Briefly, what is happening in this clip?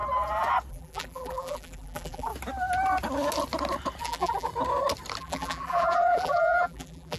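Backyard hens clucking and making short, rising-and-falling calls over one another.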